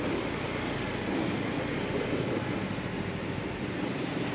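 KTM 390's single-cylinder engine running under way, mixed with a steady rush of wind and road noise on the motorcycle-mounted microphone.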